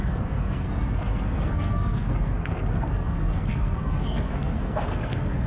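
Steady wind rumbling on the microphone, with faint scattered ticks and clicks over it.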